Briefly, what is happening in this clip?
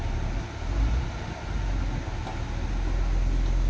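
Heavy diesel earthmoving machinery running with a deep, steady rumble.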